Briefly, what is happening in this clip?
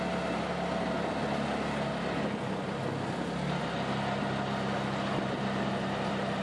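The small engine of a CNG three-wheeled auto-rickshaw running steadily while under way, heard from inside the open passenger cabin along with road and wind noise.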